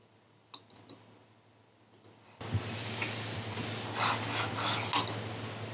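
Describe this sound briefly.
A few sharp, sparse clicks over near silence.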